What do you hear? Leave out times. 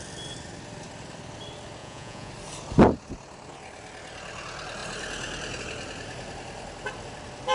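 Roadside traffic noise.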